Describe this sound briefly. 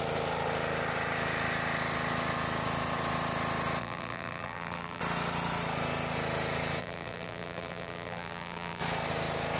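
Electric welding arc crackling and sputtering steadily as a joint on a round steel pipe fence is welded, over the steady drone of an engine-driven welder.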